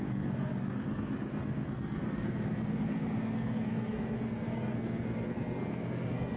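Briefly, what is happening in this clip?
Heavy diesel truck engine running steadily.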